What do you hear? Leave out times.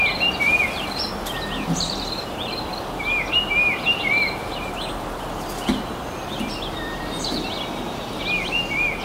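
Small birds calling faintly over a steady outdoor hiss.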